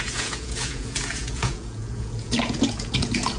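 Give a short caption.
A soapy sponge being squeezed and kneaded in a thick, fluffy dish-soap foam paste: wet squelching and crackling lather, with irregular sharper squishes and pops.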